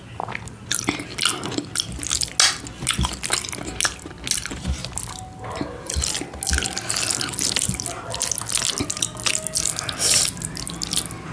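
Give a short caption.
Close-up chewing and mouth sounds of a person eating rice and curry by hand: wet, irregular clicks and smacks of lips and tongue, with a few louder smacks scattered through.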